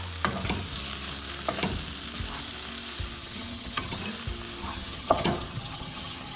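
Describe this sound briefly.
Onions, tomato and spice powders sizzling as they fry in a nonstick kadai, while a plastic spatula stirs and scrapes through them, knocking sharply against the pan several times.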